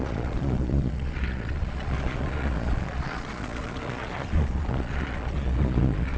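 Wind buffeting a GoPro's microphone as a Focus Jam mountain bike rolls fast down a dry dirt trail, over a steady, uneven rumble from the tyres on the hardpack.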